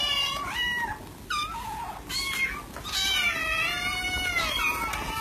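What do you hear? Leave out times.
Several hungry kittens meowing over one another: high-pitched calls that slide up and down.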